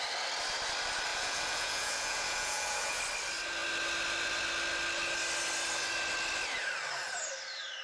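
DeWalt 12-inch sliding compound miter saw with a 60-tooth blade spinning up and running at full speed through a trim cut on a 4x4. Near the end, after the trigger is released, it winds down with a falling whine.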